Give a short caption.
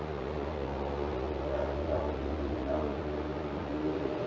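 A steady mechanical drone, like engine noise.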